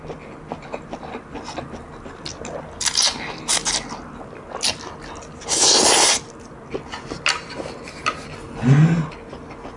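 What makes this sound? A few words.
slurping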